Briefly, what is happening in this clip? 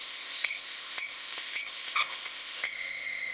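Pulsed MIG welder arc on thick steel: a steady buzzing hum over a hiss.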